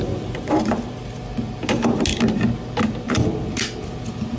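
Plastic clicks and knocks as a battery pack is handled and pushed into the handle of a DeWalt DCF682 cordless screwdriver: about half a dozen sharp clicks at uneven spacing.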